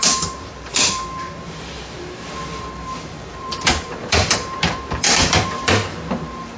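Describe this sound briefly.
Sharp clicks and snaps of hands and hardware working wiring and breakers inside an electrical breaker panel: two single clicks.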